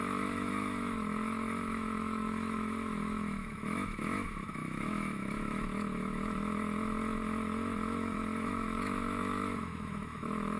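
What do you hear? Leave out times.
A 2006 Honda CRF250R's single-cylinder four-stroke engine revving up and down as it is ridden over rough trail.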